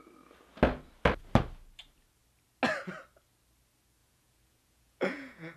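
A boy sobbing: three sharp, catching sobs about half a second in, another a couple of seconds later, and a longer wavering cry near the end.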